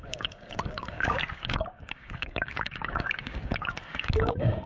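Water gurgling and splashing with many irregular clicks and pops, as water moves around the diver's camera.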